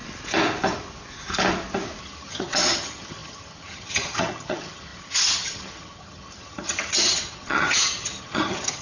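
Knife cutting a breast off a roast chicken, its blade clinking and scraping against the china plate in a dozen or so short, scattered knocks.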